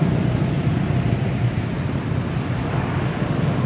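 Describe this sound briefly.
Steady rumble of road traffic, with no sharp or sudden sounds.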